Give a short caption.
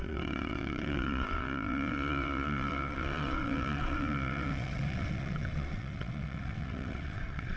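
Motocross bike engine heard close from a camera on the bike, revving up and down with the throttle as it is ridden around a dirt track.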